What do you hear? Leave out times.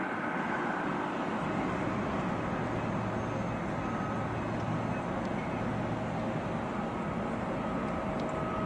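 Saab 340B twin turboprop climbing out just after lift-off, its General Electric CT7 engines and propellers at takeoff power.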